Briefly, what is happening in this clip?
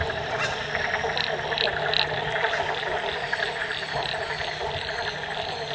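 A dense chorus of frogs calling together, with a quick run of high repeated notes over the steady layered calling.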